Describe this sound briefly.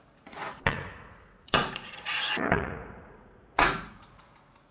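Fingerboard tricks on a tabletop and a small wooden obstacle.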